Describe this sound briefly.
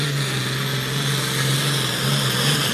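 Diesel engine of a hot farm class pulling tractor running hard under full load as it drags a weight-transfer sled.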